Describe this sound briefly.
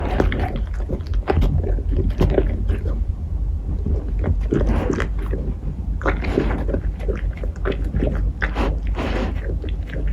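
A Labrador–golden retriever mix chewing a treat: faint, irregular crunches and bites.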